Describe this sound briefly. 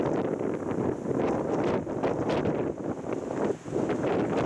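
Wind buffeting the camera microphone in uneven gusts, a loud, fluctuating rush of wind noise.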